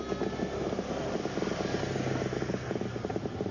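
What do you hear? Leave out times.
A motorcycle's engine running close by.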